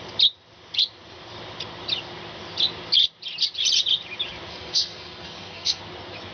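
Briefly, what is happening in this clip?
A flock of budgerigars chattering and chirping: fast, overlapping high chirps in dense bursts with brief lulls.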